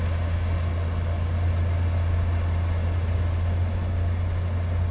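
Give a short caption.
Steady engine noise from an Airbus A380 under pushback by its tow tug on the apron: a continuous low hum with an even hiss and faint whine above it.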